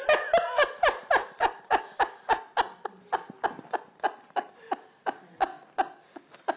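One person laughing in a long run of even ha-ha pulses, about four a second, loud at first and trailing off toward the end.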